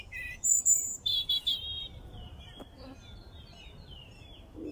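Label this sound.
bird nestlings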